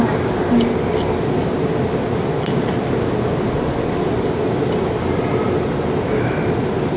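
Lishi 2-in-1 pick and decoder working the pins of a Schlage pin-tumbler lock: a few faint metallic ticks and one sharp click about two and a half seconds in, over a steady low background hum.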